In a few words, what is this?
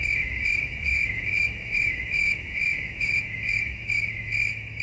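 cricket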